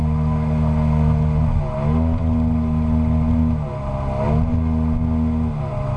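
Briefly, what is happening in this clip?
A Tohatsu M50D2S two-stroke outboard driving a water-jet unit, running hard as an inflatable boat climbs a shallow riffle.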